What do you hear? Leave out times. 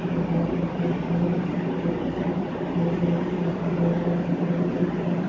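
Steady low mechanical hum with a hiss, like a running indoor appliance or fan motor.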